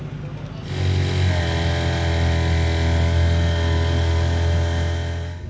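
Outboard motor of an inflatable rescue boat running. About a second in it becomes much louder and holds steady for several seconds, then drops back near the end.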